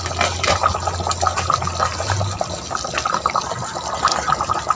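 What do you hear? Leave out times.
Chicken curry in coconut milk bubbling at a simmer in a pan.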